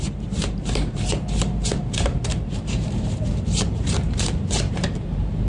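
A deck of tarot cards being shuffled by hand: a run of quick, soft card flicks and snaps, a few a second, stopping about five seconds in.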